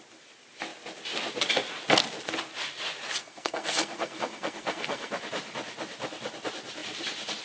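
Yellow wax crayon shading rapidly back and forth on paper, a fast run of scratchy strokes, several a second. It starts about a second in and trails off near the end.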